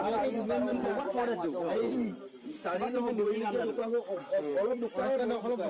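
Loud human voices talking, with a brief lull about two seconds in.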